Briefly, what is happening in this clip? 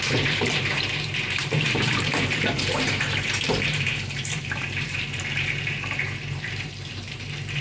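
Kitchen tap running steadily into a sink while lettuce is washed, with scattered light clicks and knocks of hands and produce against a metal tray.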